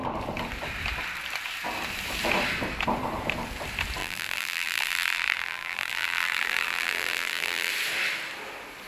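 Ambient soundscape composition: scattered clicks and crackles, then a band of hiss that swells up about halfway in and fades away near the end.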